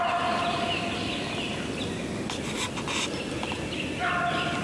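Rabbit hounds baying as they run a swamp rabbit's trail, long drawn-out voices that die down for a couple of seconds mid-way and pick up again near the end. A few sharp clicks come in the middle.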